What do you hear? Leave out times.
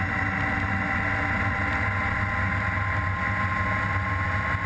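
Honda Gold Wing GL1800's flat-six engine running at a steady cruise, mixed with wind rush on the microphone and the hiss of tyres on a wet road. The engine note drifts gently up and down in pitch through the bends, with no sharp events.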